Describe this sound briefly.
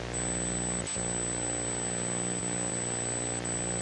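Steady electrical hum with many overtones and a faint high whine on an open videoconference audio line that is carrying no voice. Two faint clicks break it.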